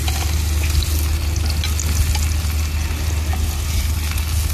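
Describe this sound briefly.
Oil sizzling in a frying pan with tomato slices frying in it.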